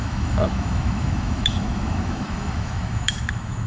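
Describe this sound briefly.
Cup-and-ball toy.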